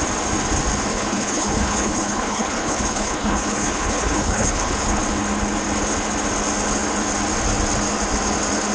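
Wind rushing over a helmet or chest-mounted action camera's microphone and the scrape of skis or a board sliding on packed, groomed snow during a steady downhill run, a constant rushing noise with a low hum underneath.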